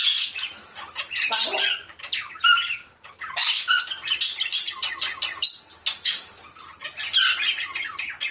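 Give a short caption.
African grey parrot squawking over and over, harsh loud calls with short whistled notes mixed in.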